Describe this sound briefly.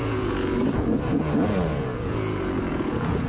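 Dirt bike engine being ridden hard, repeatedly revving up and dropping back as the throttle opens and closes and it shifts gears.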